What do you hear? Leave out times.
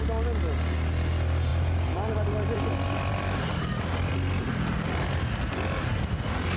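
Motorcycle engine running while riding along a road, its note shifting in steps, with indistinct voices over it.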